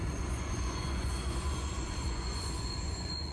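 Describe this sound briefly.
Freight cars rolling past on steel wheels that squeal against the rails, over a steady low rumble.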